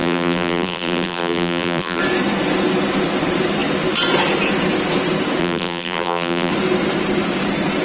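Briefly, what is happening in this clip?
Raw chicken pieces sizzling in oil in a steel pot while a metal spatula stirs them, with several short scrapes and clinks of the spatula against the pot. The chicken is being lightly sautéed with fried onion and ginger-garlic paste.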